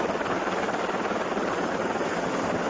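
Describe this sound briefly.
Light helicopter's engine and rotor running steadily on a ship's helideck, an even rushing noise.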